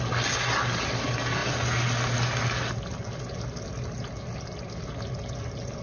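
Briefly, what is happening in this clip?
Sauce bubbling and spattering in a pan as a ladle stirs in potato-starch slurry to thicken it, over a steady low hum.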